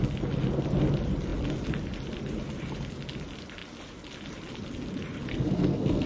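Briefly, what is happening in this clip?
Heavy rain falling steadily, with scattered drop ticks.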